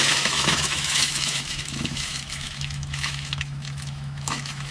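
Crinkling and rustling handling noise from work on the bench, thickest in the first two seconds and then thinning to a few light clicks and ticks, over a faint steady hum.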